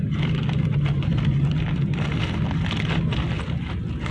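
Small clear zip-lock plastic bag crinkling and rustling in the hands as screwdriver bits are handled with it, in many short irregular crackles over a steady low hum.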